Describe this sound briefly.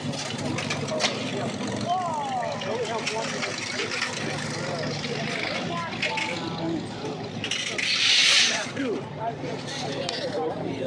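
T-34/85 tank's V-2 V12 diesel engine running steadily as the tank drives and pivots, under constant crowd chatter.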